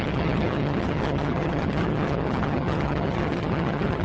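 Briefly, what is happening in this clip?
Steady wind buffeting the phone's microphone, mixed with the rush of road and traffic noise from a car driving along a highway.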